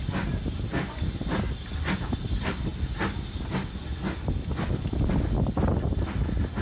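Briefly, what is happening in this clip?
Steam locomotive pulling away from a station, its exhaust chuffs coming quicker as it gathers speed, with steam hiss. Later the beats blend into the steady running noise of the train on the rails.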